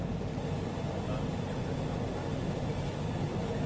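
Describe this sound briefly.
Steady low rumble of exhibition-hall background noise, even in level with no distinct events.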